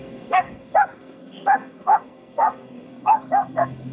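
An animal, likely a dog, gives about eight short, high yelps in quick succession, roughly two a second, each rising and falling slightly in pitch.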